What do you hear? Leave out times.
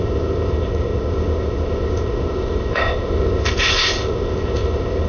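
Kitchen tongs clinking and scraping against a frying pan and a plate as stir-fried shrimp and broccoli are served.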